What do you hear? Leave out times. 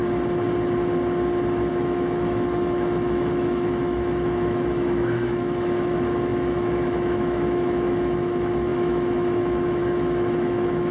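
Laguna 25-inch planer with a ShearTec II spiral cutterhead starting up, its whine rising in pitch and settling into a loud, steady run.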